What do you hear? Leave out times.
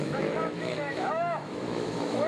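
Three speedway motorcycles racing, their engines running together and rising and falling in pitch as the riders accelerate and back off through the turns.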